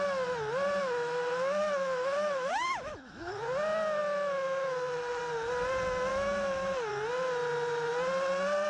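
5-inch FPV freestyle quadcopter's brushless motors and propellers whining, the pitch following the throttle: a sharp rise about two and a half seconds in, a brief throttle chop straight after, then a steady high whine with small dips.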